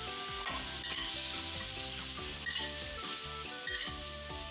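Metal spatula scraping and stirring chopped salted mustard greens around a hot wok with no oil, with several sharper scrapes against the pan about a second in, near the middle and near the end.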